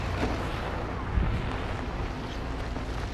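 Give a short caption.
SUV driving along a gravel dirt track, heard from a camera mounted outside on the body: a steady rush of wind on the microphone over low tyre and road rumble, with a few knocks from the rough ground.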